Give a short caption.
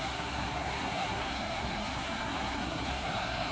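Tractor diesel engines running steadily under load, with a constant low engine note.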